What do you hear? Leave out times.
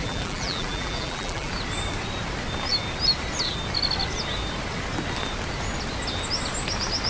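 Steady rain hiss with songbirds calling over it.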